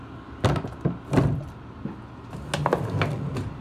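Several sharp knocks and clunks of kitchen things being handled and set down: a plastic water jug and a cooking pot placed on the induction cooktop and table.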